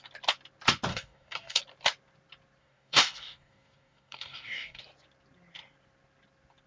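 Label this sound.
toy blaster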